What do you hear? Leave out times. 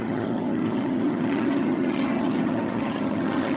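A formation of light propeller planes, biplanes among them, flying over with the steady drone of several piston engines.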